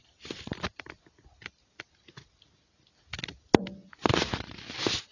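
Close-up rustling and scattered clicks from a small white dog's fur brushing against the phone as it is petted and handled, with a sharp click about three and a half seconds in.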